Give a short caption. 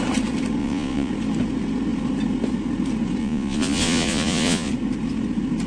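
A steady kitchen fan hum with scattered clicks and clinks of cookware.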